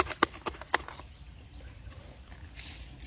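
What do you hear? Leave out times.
Crumpled paper crinkling and a thin rod scraping and tapping as a paper wad is rammed down a cardboard confetti-cannon tube: runs of quick, irregular clicks and rustles, in two spells with a lull between.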